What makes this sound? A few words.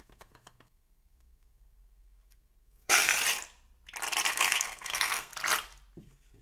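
latex balloon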